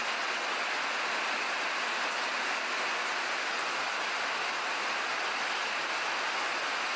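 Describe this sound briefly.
Steady rushing of water, an even hiss with no breaks or distinct drops.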